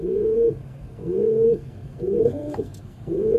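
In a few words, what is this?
pigeon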